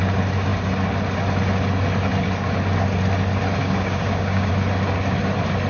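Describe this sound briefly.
Kubota DC-70 rice combine harvester's diesel engine running steadily, a loud, even hum, as the machine drives forward through tall grass.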